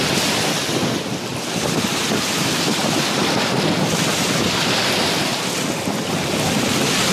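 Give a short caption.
Wind buffeting the microphone on an open beach.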